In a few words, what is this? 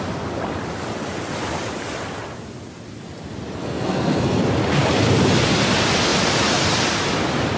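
ocean waves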